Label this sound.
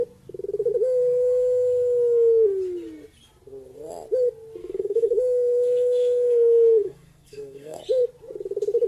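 dove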